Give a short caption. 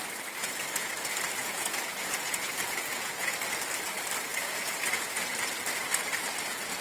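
Heavy rain pouring onto a flooded street, a dense steady patter of drops splashing into standing water.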